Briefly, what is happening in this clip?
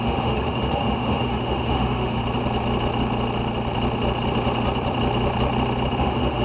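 Snowmobile engine running steadily, close to the microphone.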